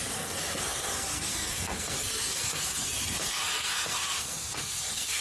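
Oxy-fuel gas cutting torch hissing steadily, with several sharp pops, as it is used to cut out the broken centre bolt of a truck's leaf spring.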